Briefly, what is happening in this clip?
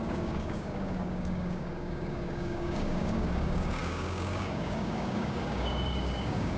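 Scania OmniCity single-deck bus heard from inside the passenger saloon while driving: steady engine and drivetrain drone with road noise and occasional clicks and rattles.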